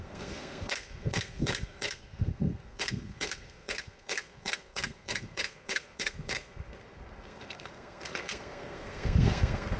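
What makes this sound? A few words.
BB gun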